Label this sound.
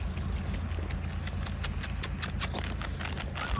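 plastic bag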